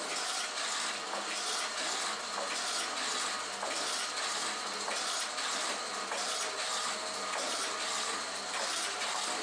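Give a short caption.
Kinetic sculpture machine running: a steady mechanical whirring and clattering from its spinning propeller and gear works, with a rapid stream of clicks.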